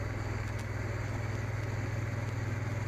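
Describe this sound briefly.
Motorcycle engine running steadily at cruising speed, with wind and road noise rushing past.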